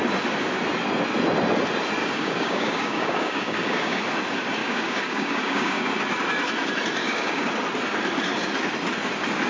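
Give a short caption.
Coal gondola cars of a long freight train rolling past close by: a steady clatter of steel wheels on the rails, with faint thin high squealing tones over it.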